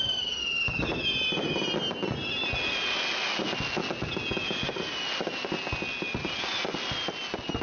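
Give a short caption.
Fireworks barrage.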